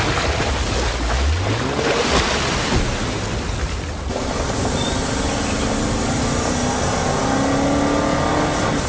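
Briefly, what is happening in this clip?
Land Rover Defender OCTA's twin-turbo V8 driving through a river.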